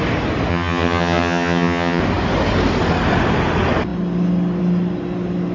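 Street traffic noise: a steady rush of passing cars. About three and a half seconds in it cuts off abruptly and gives way to a steady low hum.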